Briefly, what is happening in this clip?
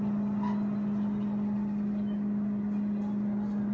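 Steady low hum of running soda vending machines: one unbroken droning tone with fainter overtones above it.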